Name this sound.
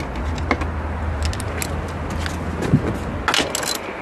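socket wrench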